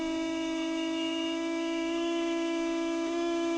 Sound inside the rail plus a displaying hoverfly
A contact mic pick up sounds and vibrations inside anything it is attached to - here a rail on a train track. It was an amazing piece of luck that a hoverfly chose the mic to land and perform its mating display (the hum slowly rising in pitch).
9 July, ~09:00